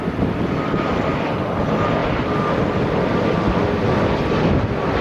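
Airbus A330 airliner on final approach, its twin jet engines giving a steady roar with a faint whine running through it.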